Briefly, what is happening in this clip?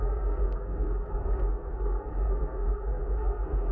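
Steady wind buffeting and road rumble on a cyclist's camera microphone while riding on a wet road, muffled above the mid range.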